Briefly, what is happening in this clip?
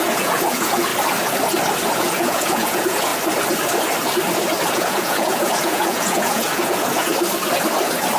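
Aquarium water trickling steadily, a continuous fine splashing and bubbling.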